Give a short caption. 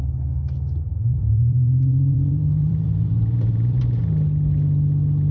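Car engine and exhaust with a deep, steady rumble while driving.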